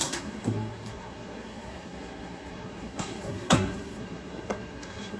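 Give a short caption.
A few short metal clinks and knocks as a small metal workpiece is handled in a milling-machine vise.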